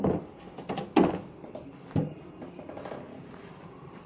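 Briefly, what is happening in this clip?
Wooden beams being handled and set down on a concrete floor: a series of separate wooden knocks and bumps.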